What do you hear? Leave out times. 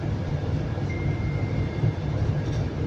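Cabin noise of a Scania coach bus on the move: a steady deep engine and road rumble with a few light rattles.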